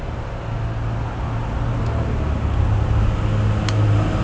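Charcoal briquettes catching fire as they are lit: a low rumble of flames that grows louder as the fire spreads, with a couple of faint clicks.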